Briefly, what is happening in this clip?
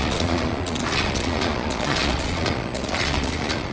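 QH-9905 hot-melt-glue carton erecting machine running, a steady mechanical clatter with rapid, repeated clacks from its moving parts.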